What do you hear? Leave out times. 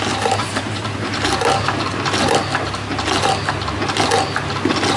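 Cylinder-bed industrial sewing machine stitching through leather on a handbag's top edge.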